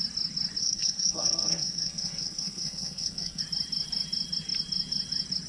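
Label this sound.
insects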